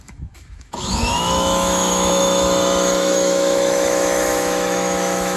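Electric pressure washer starting up about half a second in, after a few faint clicks. Its motor spins up quickly and runs at a steady pitch.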